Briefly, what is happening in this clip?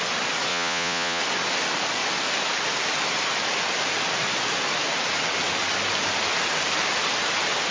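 Steady rain falling on forest leaves.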